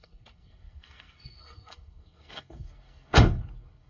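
Car door of a 1969 Camaro being shut with one solid thud about three seconds in, preceded by faint clicks and rustle.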